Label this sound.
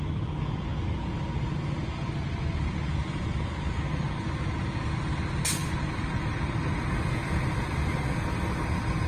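fire truck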